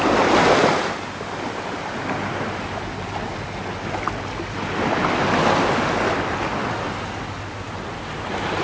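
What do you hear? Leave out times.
Sea surf.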